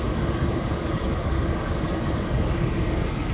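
Steady low rumble of a car idling, heard from inside the cabin, with a faint steady hum and a few light clicks near the end.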